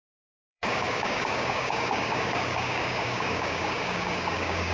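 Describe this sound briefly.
Wooden chopsticks whisking eggs into a wet flour-and-milk batter in a ceramic bowl.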